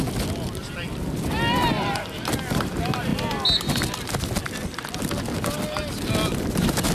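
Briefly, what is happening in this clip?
Open-air sound of a youth football match: a constant low rumble crossed by many short knocks, with scattered distant shouts from players and onlookers.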